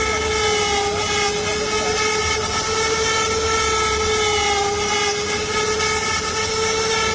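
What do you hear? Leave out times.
CNC router spindle whining steadily as its bit carves into a wooden panel, one high tone with overtones over a hiss of cutting noise, the pitch wavering slightly.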